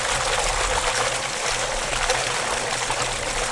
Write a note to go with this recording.
Sedimentation lakes of Počerady Power plant.